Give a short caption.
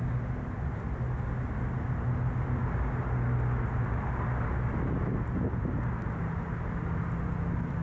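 Traffic: a steady low engine hum.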